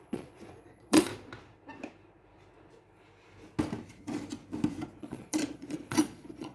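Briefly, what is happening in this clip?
Irregular clicks, knocks and scrapes of the metal spring clips and clear cover of a sodium street light's sheet-metal housing being handled and fitted.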